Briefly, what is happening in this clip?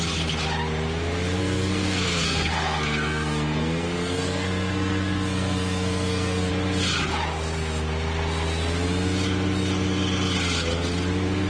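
Ventrac compact tractor running hard, driving the KC220 stump grinder's cutter wheel into a stump.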